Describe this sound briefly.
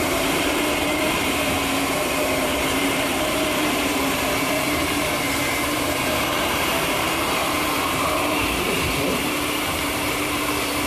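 Steady mechanical whine and hum of a radio-controlled Liebherr R934 model excavator's hydraulics and motors running as it grades and loads soil.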